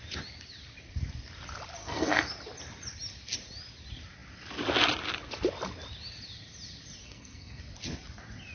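Fish splashing at the pond surface as they strike at floating feed pellets, two short splashes about two and five seconds in. Small birds chirp faintly throughout.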